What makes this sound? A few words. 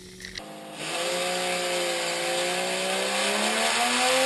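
race car engine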